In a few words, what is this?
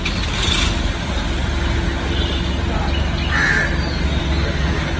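car engine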